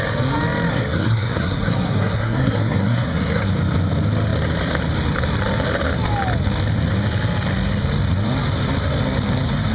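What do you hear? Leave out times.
Many compact-car engines revving and running in a demolition derby, their pitch rising and falling as the cars accelerate and ram one another, with voices mixed in.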